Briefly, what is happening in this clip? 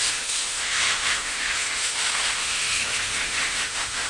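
Water jetting from a pistol-grip hose spray nozzle onto plastic air-conditioner parts: a continuous hiss with splashing that swells and eases as the spray is moved across the parts.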